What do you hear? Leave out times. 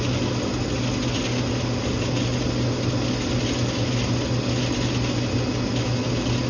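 Blown-film extrusion line running.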